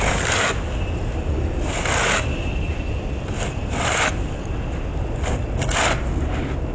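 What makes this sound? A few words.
snow shovel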